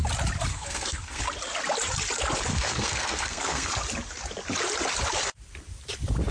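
Shallow water lapping and splashing against a rustic wooden boat hull, with wind buffeting the microphone; the sound cuts off abruptly about five and a half seconds in.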